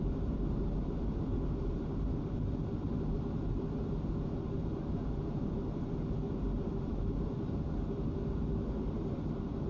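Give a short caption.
Cabin noise of a Boeing 737-500 taxiing, its CFM56 jet engines running at low taxi thrust: a steady rumble with a constant hum.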